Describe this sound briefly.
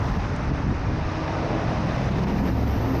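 Steady city traffic noise heard from a moving bicycle: a continuous rumble of cars and other vehicles.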